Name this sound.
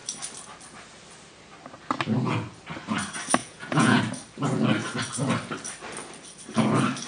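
dog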